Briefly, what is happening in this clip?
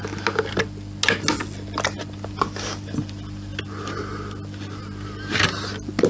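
Irregular light clicks and knocks of hands and a screwdriver working on a Kirby G4 vacuum cleaner's housing while its front cover screws are being taken out, over a faint steady low hum.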